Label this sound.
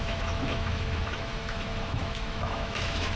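chewing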